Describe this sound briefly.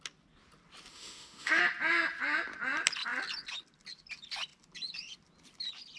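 A duck quacking.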